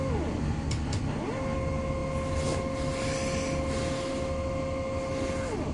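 Stepper motors of a homemade Arduino CNC laser engraver built from drawer slides, whining at a steady pitch as they drive the axes. The whine slides down to a stop about half a second in, slides back up at about a second and a half, and slides down again near the end.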